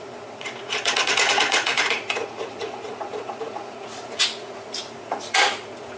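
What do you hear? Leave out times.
A handheld power tool runs steadily with a whine.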